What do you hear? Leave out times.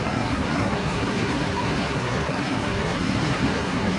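Steady background rumble with a few short, sharp clicks, about four in all.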